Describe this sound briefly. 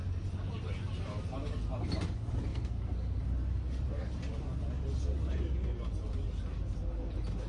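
Inside a moving Volvo B5LH diesel-electric hybrid double-decker bus: steady low engine and road rumble with rattles from the body, and indistinct voices of passengers underneath.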